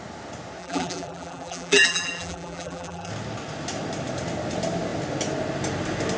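Vintage tram approaching on its rails, the low rumble of its wheels and motors growing steadily louder from about two and a half seconds in. About one and a half seconds in there is a single short metallic ring.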